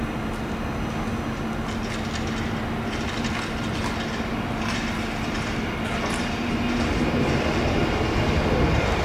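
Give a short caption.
ICE 3 high-speed electric train pulling in along the platform and slowing to a stop. The running noise swells as it passes close, with a couple of sharp clicks and whines that fall in pitch as it slows.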